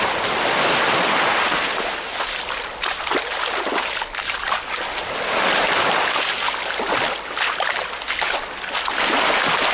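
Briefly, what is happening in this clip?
Ocean waves washing in, the surf rising and falling several times, with small splashes and trickles of water throughout.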